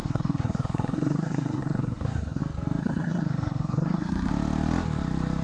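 Hero Xpulse 200's single-cylinder engine running with a steady, rapid thrum; the engine note briefly dips and rises about two to two and a half seconds in.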